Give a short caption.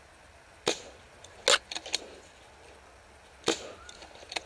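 CCI Phantom pump-action paintball marker firing single shots.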